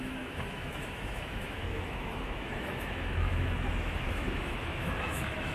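Road traffic on a busy city street: a steady low engine rumble from passing vehicles, swelling about three and a half seconds in.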